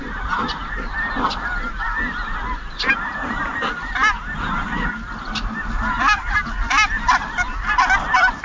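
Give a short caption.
A flock of snow geese calling.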